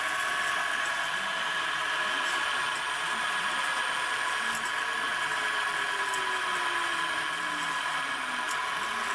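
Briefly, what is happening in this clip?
Milling machine with a newly fitted spindle motor running steadily with a high whine.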